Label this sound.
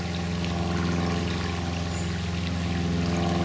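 fishing reel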